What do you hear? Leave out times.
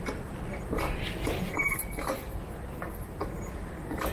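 Footsteps on a hard polished floor: irregular taps and clicks over a low steady rumble.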